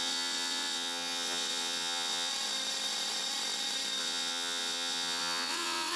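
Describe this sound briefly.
RB Concept X15 .15 nitro glow engine in a Serpent Impact 835 1/10 RC car running at a high pitch.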